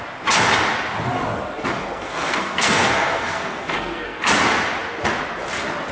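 AutoBox AB300 box-making machine working a sheet of corrugated board, with sharp thuds about a second, three and nearly four and a half seconds in and lighter knocks between, each ringing on briefly.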